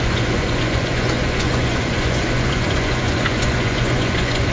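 Butter and sliced onions sizzling softly in a pot over high heat: a steady hiss with faint scattered pops.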